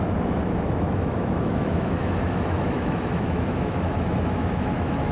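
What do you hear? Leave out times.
Steady hum and rumble of car assembly-line machinery, with a few faint steady tones over a low drone.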